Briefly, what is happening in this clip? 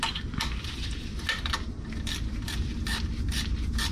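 Hand ratchet clicking in short, uneven runs while a 10 mm fastener is worked loose by the starter, with metal tapping and scraping. A steady low hum runs underneath.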